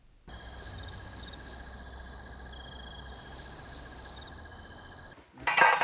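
Insects chirping: two runs of about five quick, high chirps, over a steady high trill and a low background hum. A short clatter comes near the end.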